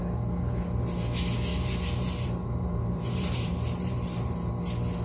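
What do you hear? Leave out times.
Hands rubbing foam cleanser over the face.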